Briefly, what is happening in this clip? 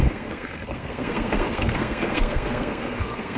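Giant Trance E+3 electric mountain bike ridden down a dirt trail.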